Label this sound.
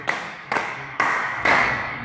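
table tennis ball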